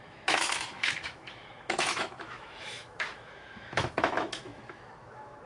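Makeup products and their plastic cases clicking and clattering as they are picked up and set down, in about four short bursts.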